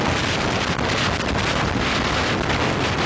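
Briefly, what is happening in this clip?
Wind rushing over the microphone of an action camera on a motorcycle moving at highway speed: a steady noise with no clear engine note standing out.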